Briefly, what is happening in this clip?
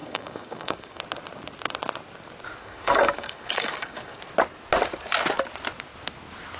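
Young campfire of split kindling crackling, with irregular small pops all through.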